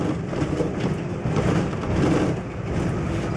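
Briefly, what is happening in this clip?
Interior of a MAN NL222 city bus on the move: the diesel engine's steady drone with road noise, and frequent short rattles and knocks from the bus body as it runs over the road surface.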